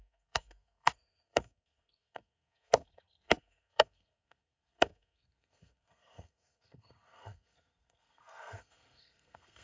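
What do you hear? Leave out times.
Cleaver chopping lamb fat on a wooden cutting board.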